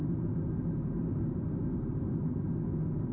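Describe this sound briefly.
Steady low roar of cruise cabin noise inside an Airbus A350-900: rushing airflow over the fuselage and the drone of its Rolls-Royce Trent XWB engines.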